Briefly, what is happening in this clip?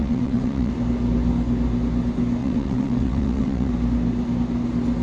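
Steady room hum: a constant low tone over an even hiss, unchanging throughout, like a fan or air-conditioning unit running.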